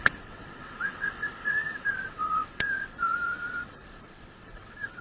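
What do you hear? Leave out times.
A person whistling a short tune: one clear, wavering tone stepping between a few notes in several short phrases.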